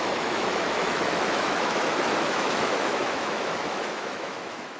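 Steady rush of water, an even hiss with no other sound in it, fading away over the last second and a half.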